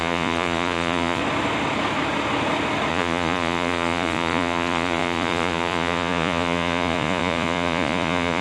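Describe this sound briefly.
Steady, loud drone of emergency vehicles' engines idling.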